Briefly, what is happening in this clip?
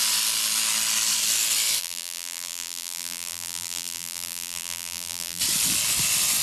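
Mechanical sheep-shearing handpiece running steadily, a high buzzing hiss as its comb and cutter clip through a sheep's fleece.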